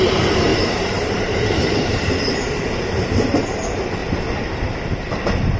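JR West 223 series electric train pulling out of the station, wheels running on the rails with a faint steady motor whine, slowly fading as it moves away.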